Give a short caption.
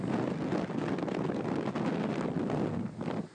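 Strong straight-line wind, about fifty miles an hour, buffeting the microphone in heavy gusts.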